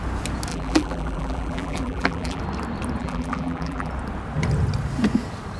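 Scattered light clicks and taps of a small cup being handled with wire coal tongs, over a low steady rumble.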